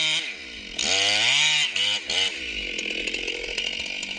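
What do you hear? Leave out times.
Stihl MS 461 chainsaw, ported with a reshaped combustion chamber and muffler mod, cutting into a tree trunk under load, its revs wavering.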